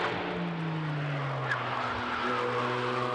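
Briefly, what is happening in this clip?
Porsche 911 sports car's flat-six engine running at speed on a race track.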